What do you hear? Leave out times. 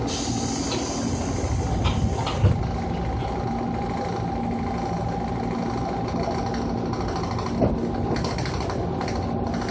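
Onboard running sound of a JR East 205 series electric train with outer-fan traction motors, pulling into a station: a steady rumble with a low hum and a higher whine.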